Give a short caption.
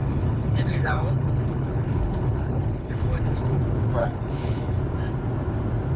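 Steady road and engine rumble inside the cabin of a moving car, with voices talking now and then.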